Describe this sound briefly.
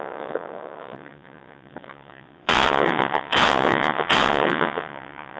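Shotgun blasts at close range.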